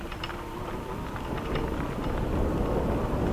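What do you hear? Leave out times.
Wind rumbling on the microphone during a bicycle ride, a steady low noise with scattered small clicks and rattles.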